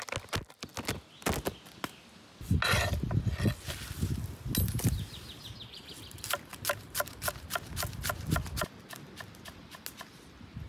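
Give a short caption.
Knife shredding a cabbage on a wooden board.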